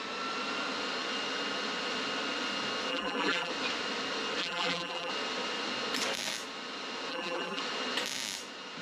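MIG welder laying short tack welds on sheet steel: brief bursts of crackling hiss right at the start and again about six and eight seconds in, over a steady machine whine.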